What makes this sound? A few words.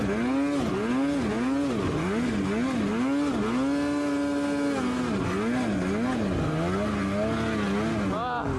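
snowmobile engine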